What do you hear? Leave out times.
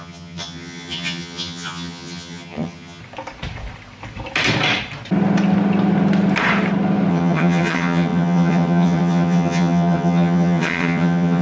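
Kitchen food-prep sounds: light handling noises.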